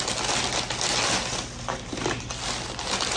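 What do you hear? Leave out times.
Crinkling of a Doritos chip bag and the rustle and clatter of tortilla chips pulled out by the handful onto a paper plate: a dense run of small crackles.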